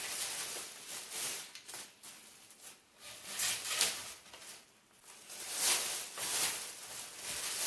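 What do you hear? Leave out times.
Irregular rustling and crackling of wires and wrapping material being handled as an engine wiring harness is bundled and wrapped, with uneven swells and lulls.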